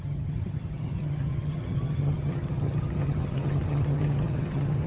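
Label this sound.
jet engine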